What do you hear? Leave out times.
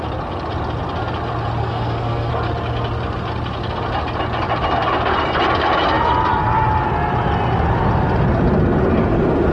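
Steel Eel, a Morgan steel mega coaster, with a train rolling along its track.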